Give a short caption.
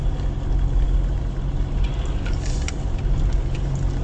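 Toyota Hilux pickup driving slowly along a rutted dirt track: a steady low engine and tyre rumble, with a few short knocks and rattles.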